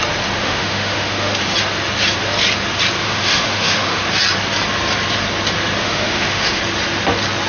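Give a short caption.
Cleaver slicing through a large raw fish fillet on a wooden chopping block.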